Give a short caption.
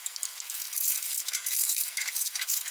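Light clicks and taps of plastic toiletry bottles being set into a black metal wire shower caddy.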